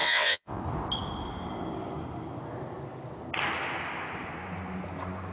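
A man's hearty laughter cuts off half a second in, leaving faint background hiss. A single thin high-pitched ping fades out over about a second, and the background noise steps up suddenly about three and a half seconds in.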